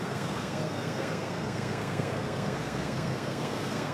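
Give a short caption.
Steady rush of water and wind with a low motor-yacht engine rumble underneath, from a cabin cruiser moving slowly along the river; wind noise on the microphone adds to the rush.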